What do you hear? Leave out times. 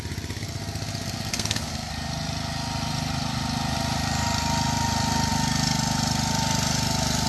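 Wheel Horse garden tractor's engine running hard while driving through mud.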